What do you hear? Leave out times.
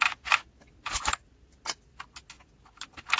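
Mechanical keyboard fitted with PBT pudding keycaps being typed on: short key clicks in irregular bursts, some quick runs of many keystrokes, with brief pauses between.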